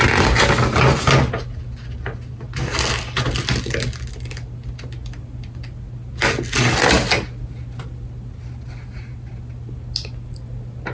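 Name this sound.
notebook pages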